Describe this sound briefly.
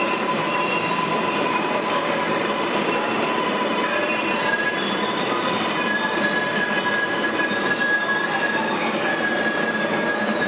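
R142A New York City subway train running into an underground station and slowing to a stop, a steady loud rumble of wheels on rail with high steady whining tones over it.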